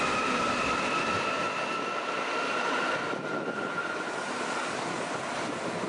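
Electric train pulling away over a steady rumble of wheels on rail. Its motor whine rises slowly in pitch for about four seconds, then fades.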